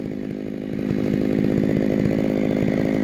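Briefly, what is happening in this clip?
Stihl chainsaw running at full throttle in a felling cut, its pitch dipping now and then under load.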